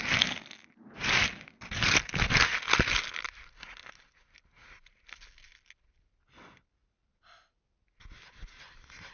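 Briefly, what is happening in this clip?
Close-up noise right on a camera's microphone.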